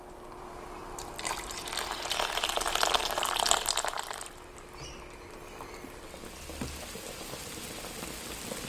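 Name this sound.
pouring liquid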